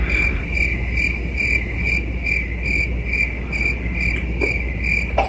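A cricket chirping steadily and faintly: a high, even trill pulsing a little more than twice a second.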